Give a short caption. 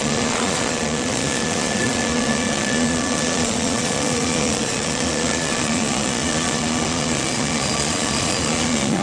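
Bano Premac 22-70 Hydro hydraulically driven single-shaft shredder and its feed conveyor running loud and steady while shredding copper transformer coils, with several steady whining tones over a dense rumble and a few sharp metallic clicks.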